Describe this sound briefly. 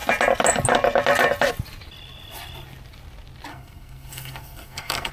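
Scattered clinks and knocks of equipment being handled.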